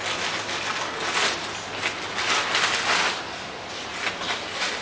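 Plastic packaging bags rustling and crinkling as they are handled and opened, in a run of short irregular scrapes.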